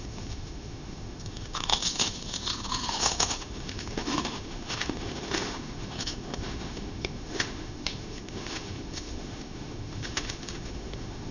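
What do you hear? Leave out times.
Crisp coffee biscuits being handled in a thin clear plastic tray.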